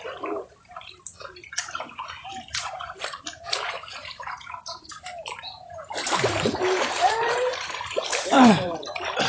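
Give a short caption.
River water splashing and sloshing as people wade and work a fishing net.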